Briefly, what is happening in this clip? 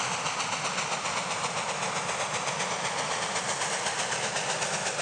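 2-8-0 steam locomotive No. 734 chuffing as it approaches with a freight train, a fast steady run of exhaust beats over the rumble of the train.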